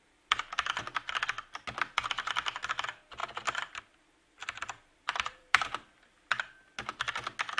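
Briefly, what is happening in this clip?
Typing on a computer keyboard.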